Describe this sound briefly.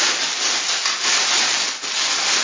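Plastic-wrapped packs of press-on nails crinkling and rustling as they are handled and packed by hand: a busy, crackly rustle with many small ticks.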